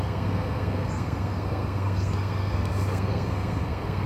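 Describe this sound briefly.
Colas Class 70 diesel locomotive (V16 engine) droning steadily and low in the distance as it hauls the empty cement train.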